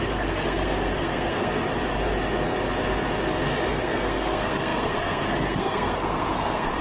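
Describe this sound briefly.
Two gas torches burning with a steady roar, one melting gold in a melt dish and the other heating the ingot mold.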